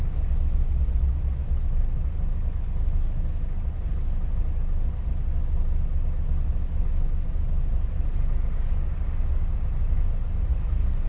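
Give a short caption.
Scania truck's diesel engine idling, heard inside the cab.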